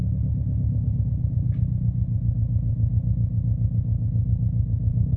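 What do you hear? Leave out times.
2005 Subaru WRX turbocharged flat-four through an aftermarket uppipe, Invidia downpipe and Blitz Nur Spec R cat-back exhaust.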